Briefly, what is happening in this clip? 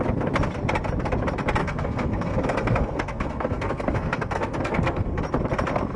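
Cedar Point's Mean Streak wooden roller coaster train being hauled up the chain lift hill: the lift chain clattering steadily with a rapid, continuous run of clicks.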